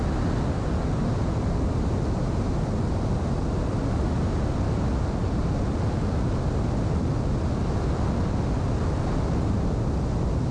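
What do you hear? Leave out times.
Steady rush of airflow over a microphone on the tail of a Piper Cherokee, with the light plane's engine and propeller running underneath.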